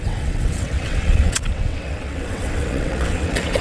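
Low, steady rumble of wind buffeting the microphone, with one sharp click about one and a half seconds in.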